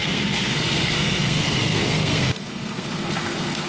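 Steady cooking noise: chicken frying in a pan on a gas burner, with the fan of a Philips air fryer running. About two and a half seconds in, it drops suddenly to a quieter steady hum.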